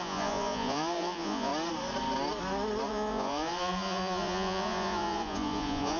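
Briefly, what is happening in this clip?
Small two-stroke mobcross bike engine heard from a camera mounted on the bike, revving up and dropping back over and over as the rider accelerates and backs off around the dirt track.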